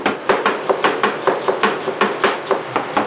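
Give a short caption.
Kitchen knife chopping ginger fast on a wooden cutting board.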